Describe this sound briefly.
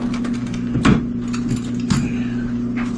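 Irregular clicks and knocks from a carpet power stretcher being set and worked, and from carpet being pressed onto tack strip, over a steady low hum.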